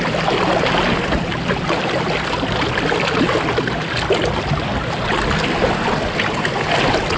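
Water washing and splashing along the hull of a Catalina 22 sailboat under sail: a steady rush with many small splashes.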